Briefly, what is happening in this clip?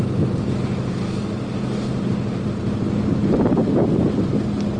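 Diesel engine of a Tagus passenger ferry running steadily underway: a low, even drone with several fixed tones, over the rush of water and wind.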